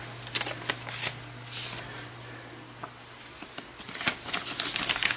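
Paper stickers being handled: rustling and crinkling with small clicks and taps, a scratchy patch about one and a half seconds in and a flurry of ticks near the end, over a steady low hum.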